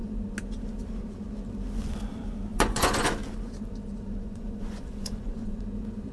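Grey plastic model-kit sprue handled on a cutting mat: a short clatter of plastic about halfway through, and a few single sharp clicks from sprue cutters snipping parts free. A steady low hum runs underneath.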